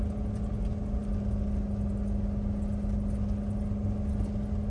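Car driving at a steady pace: continuous engine and road noise, a low rumble under a steady hum.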